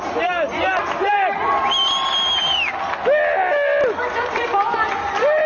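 Voices shouting and calling out over crowd noise in an indoor arena, with a couple of drawn-out held shouts.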